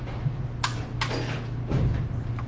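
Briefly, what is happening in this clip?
Hand wrench tightening transmission oil pan bolts, giving sharp metallic clicks in scattered groups.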